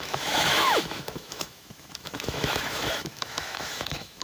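Rustling and handling noise as a plush toy and the camera are moved against each other. About a second in there is a short squeal sliding down in pitch, and near the end a few sharp clicks.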